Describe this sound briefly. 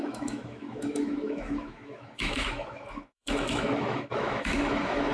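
Computer keyboard typing in quick bursts of keystrokes, after a few light clicks.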